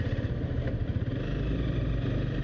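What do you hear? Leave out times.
Honda CBR250R's single-cylinder 250 cc engine running at low, varying revs while the bike is ridden slowly in traffic.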